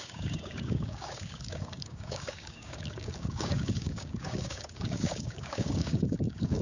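Hands squeezing and kneading soft, crumbled cement in a bucket of water: wet squelching and sloshing in irregular bursts, louder toward the end.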